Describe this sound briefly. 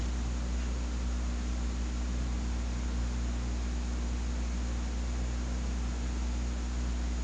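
Steady low electrical hum with an even hiss underneath, unchanging throughout: the background noise of the recording setup with no other sound in it.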